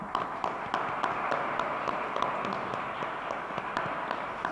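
Audience applause, many hands clapping, starting suddenly and thinning slightly near the end.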